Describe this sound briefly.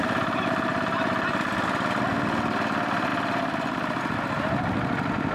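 Two-wheel walking tractor's single-cylinder diesel engine running hard with a rapid, even chugging while its mud-caked wheels haul a loaded trailer up out of a muddy paddy.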